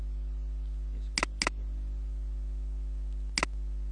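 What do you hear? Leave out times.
Computer mouse clicks.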